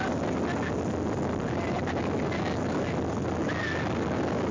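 Wind rushing over the phone's microphone on a motorboat under way: a steady, loud rush with the boat's running noise blended in.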